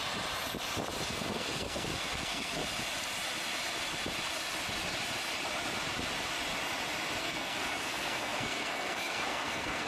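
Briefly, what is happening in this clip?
ED2T electric multiple unit passing close by: a steady, loud rolling of steel wheels on the rails, with repeated clicks of the wheels over rail joints as car after car goes by.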